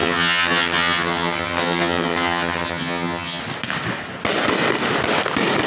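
Fireworks display: aerial shells bursting in quick succession, a string of sharp bangs over continuous crackling.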